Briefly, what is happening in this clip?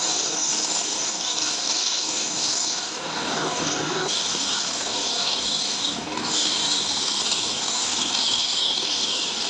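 Homemade bench circular saw ripping rain tree (trembesi) timber: the big blade running loaded through the wood with a steady rasping noise. The sound shifts several times as the cut goes on.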